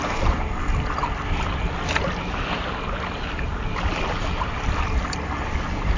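Water sloshing and splashing along the hull of a moving kayak on choppy water, with wind rumbling on the microphone and a few faint ticks.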